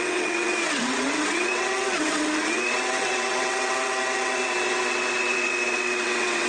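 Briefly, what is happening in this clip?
Blendtec countertop blender running its preset whole-juice cycle, pureeing a thick avocado mixture.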